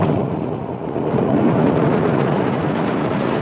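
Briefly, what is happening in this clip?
Ariane 5 at liftoff: its two solid rocket boosters and Vulcain main engine make a deep rumbling noise.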